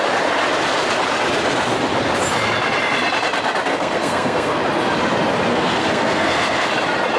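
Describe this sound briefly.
Norfolk Southern double-stack intermodal freight cars rolling past at close range: a steady loud rumble of steel wheels on rail with clickety-clack over the rail joints. A wavering high squeal from the wheels comes and goes.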